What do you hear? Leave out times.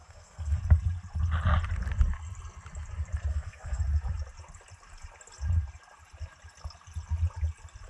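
Underwater pond sound picked up by a submerged camera: a low, uneven rumble of moving water that swells and fades, with a few faint clicks.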